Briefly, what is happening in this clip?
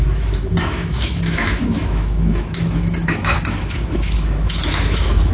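Eating at a table: chopsticks clicking against porcelain rice bowls and plates, with chewing, as a series of small scattered clicks.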